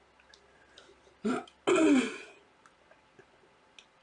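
A woman clearing her throat: a short sound, then a louder, rougher one about two seconds in.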